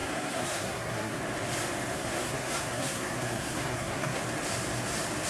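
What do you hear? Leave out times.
Fern shoots stir-frying in hot oil in a pan: steady sizzling with frequent short scrapes and clicks of a spatula stirring. The cooker hood fan runs underneath.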